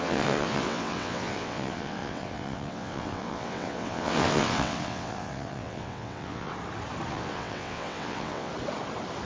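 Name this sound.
ocean waves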